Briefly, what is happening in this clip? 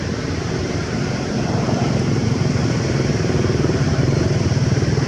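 An engine running steadily.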